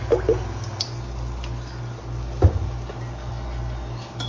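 Heavy whipping cream being poured into a hot skillet: a soft liquid pour with dripping, over a steady low hum. A single short knock comes just before two and a half seconds in.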